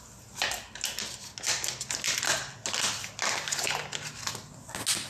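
Cats crunching dry kibble, a run of irregular crisp crunches and clicks in bunches with short pauses between.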